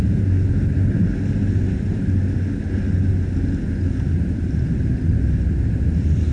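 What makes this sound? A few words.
motorboat engine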